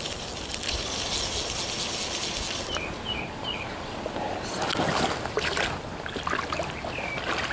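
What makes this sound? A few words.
fish splashing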